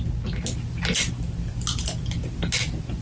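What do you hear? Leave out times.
A person chewing a mouthful of lettuce-wrapped chicken sandwich.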